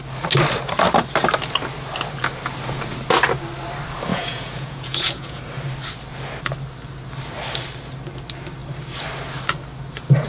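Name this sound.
paper trimmer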